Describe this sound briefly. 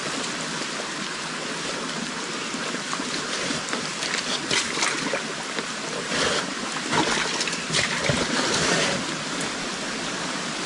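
Steady hiss of running water and rain in wet bush, with a few short knocks and scuffs.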